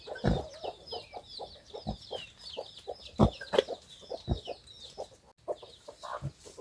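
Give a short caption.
Chickens clucking and peeping: a steady run of quick, high, falling chirps over scattered sharp knocks.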